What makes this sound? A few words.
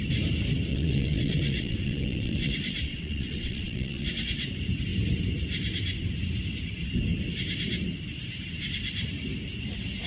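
thunder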